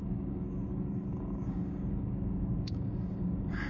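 Car driving along a highway, heard from inside the cabin: a steady low road and engine rumble with a faint even hum. A single short click about three seconds in.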